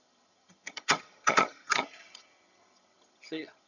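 Heavy-duty all-metal Swingline desk stapler being worked: a quick run of sharp metallic clacks with a little ringing, loudest between about one and two and a half seconds in.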